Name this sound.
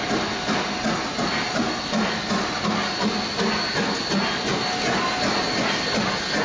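steam locomotive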